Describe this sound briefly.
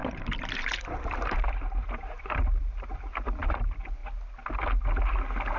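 Water splashing and slapping against a surfboard as it is paddled prone through the chop, heard close from a camera on the board's nose, over a low rumble of water and wind on the microphone.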